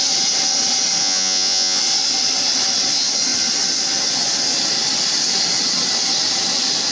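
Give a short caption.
Table saw running steadily with a high whine, its blade cutting into a turned wooden spindle fed across it in a sliding jig for a stopped, partial-depth cut.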